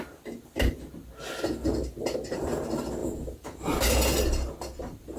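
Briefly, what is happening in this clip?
Marcy MWM-990 cable home gym in use for rope tricep pushdowns: a scattering of knocks and clicks from the weight stack and cable.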